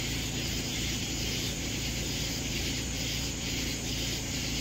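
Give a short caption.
Steady night-time insect chorus, a high continuous chirring, over a low steady hum.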